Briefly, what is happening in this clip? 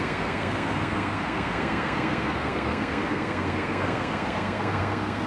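Steady road traffic noise from a busy multi-lane city street, with cars and buses passing.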